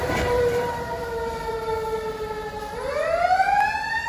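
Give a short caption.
Fire engine siren wailing as the truck pulls away. Its pitch slides slowly down.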